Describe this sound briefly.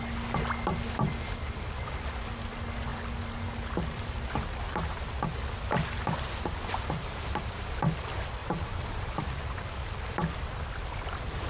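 Footsteps on a wooden plank walkway.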